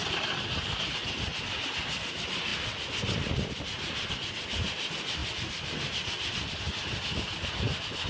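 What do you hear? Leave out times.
Mount Washington Cog Railway steam locomotive hissing steadily as it creeps past, the hiss fading as it moves off. Gusty wind buffets the microphone throughout.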